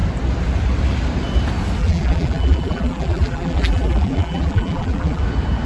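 Low, steady rumble of road traffic and wind on the microphone, with a few faint, short high beeps.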